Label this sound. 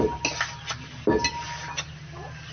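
stirring pan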